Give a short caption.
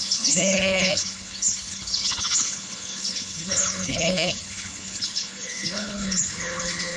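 Livestock bleating repeatedly, a dozen or so wavering calls spread across the stretch. Dense short, high chirps of small birds and a steady low hum run beneath.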